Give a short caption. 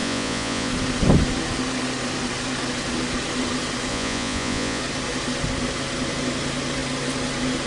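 Steady hum of an electric fan running.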